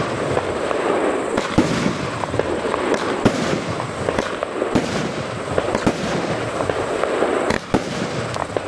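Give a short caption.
A 19-shot fireworks cake firing in a continuous volley.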